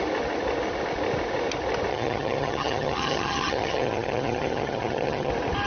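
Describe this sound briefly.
Huina 1593 radio-controlled toy excavator's electric motors whining as its boom and bucket move.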